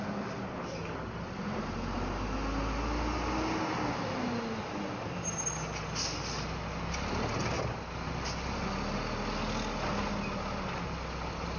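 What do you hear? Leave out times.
Automated side-loader garbage truck working its way along the curb: its diesel engine revs up and down several times over a steady idle, with a few short air-brake hisses.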